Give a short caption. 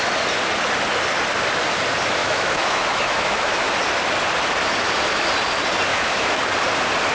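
Shallow stream water flowing over stones: a steady, even rushing and babbling.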